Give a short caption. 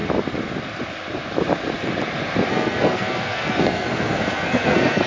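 ScotRail Class 156 two-car diesel multiple unit pulling away from a station and passing close by. Its underfloor diesel engines and wheels grow steadily louder and are loudest as it goes past.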